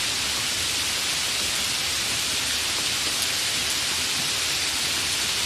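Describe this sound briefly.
Hard rain falling in a steady, even hiss.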